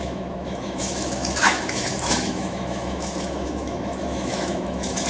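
A water-soaked paper label being peeled and rubbed off a glass beer bottle by hand: a soft, wet scraping and rustling, with a few brief clicks against the glass.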